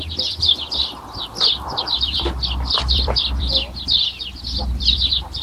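A bird singing a fast, even run of short, high, falling chirps, about four or five a second, over a low steady rumble.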